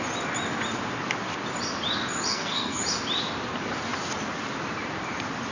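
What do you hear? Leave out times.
Steady outdoor background noise with a bird chirping.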